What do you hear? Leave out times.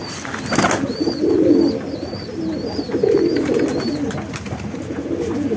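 Domestic pigeons cooing in repeated low phrases, with faint pecking ticks as they feed on grain.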